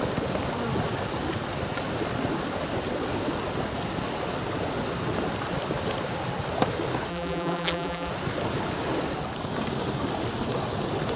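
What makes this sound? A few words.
wood fire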